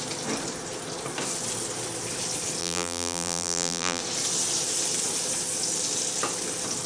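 Brill fillet frying in butter in a pan, a steady sizzle that grows a little louder about halfway through, with a few clicks of a metal spoon against the pan as the hot butter is spooned over the fish. A faint steady hum of a microwave oven runs underneath.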